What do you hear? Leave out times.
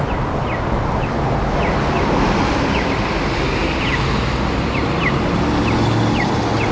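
City street traffic: cars running and passing at an intersection, a steady rumble of road noise.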